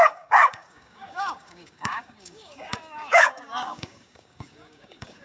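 A border collie barking in short bursts, several times.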